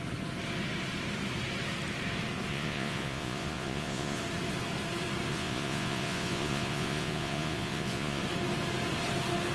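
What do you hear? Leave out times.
Claas Jaguar 970 forage harvester's MAN V8 engine running under load while chopping maize, with a tractor hauling the chopper trailer alongside. A steady whine rides over the engine rumble, and the whole grows steadily louder as the machines approach.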